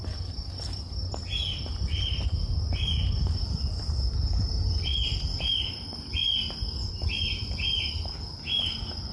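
Outdoor insect chorus: a steady, high-pitched insect drone with short chirps repeated in two runs, roughly one every two-thirds of a second, over a low rumble.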